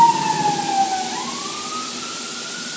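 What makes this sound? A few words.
siren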